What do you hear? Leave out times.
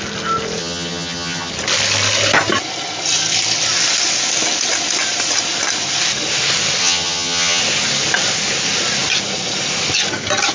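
Shredded ginger frying in oil in a steel wok, a steady sizzle, with a metal spatula scraping and tapping against the wok as it is stirred.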